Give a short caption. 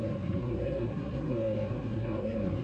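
Steady cabin noise inside a jet airliner: a constant whine of two held tones over a rush of air, with no change in level.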